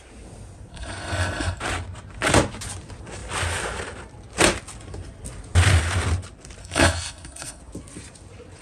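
Paper towel rustling as it is pulled out through the slot of a homemade PVC-pipe paper towel dispenser, three times, each stretch of rustling followed by a sharp click, the last click the loudest.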